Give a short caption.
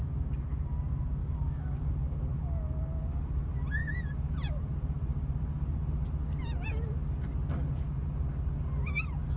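A puppy whimpering and yipping in short, high cries scattered through.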